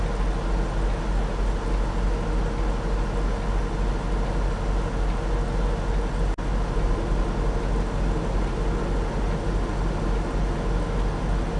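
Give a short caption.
Semi-truck's diesel engine idling steadily, heard from inside the cab, with a strong low rumble and a constant hum.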